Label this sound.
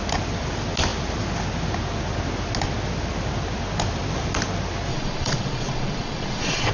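button clicks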